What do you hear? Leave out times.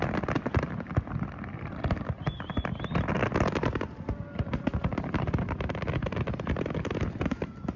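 Large fireworks display: a rapid, continuous barrage of bangs and crackling.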